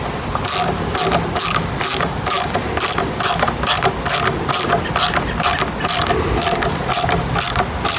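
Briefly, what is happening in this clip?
Hand ratcheting screwdriver driving screws into the wooden crate's plywood panels.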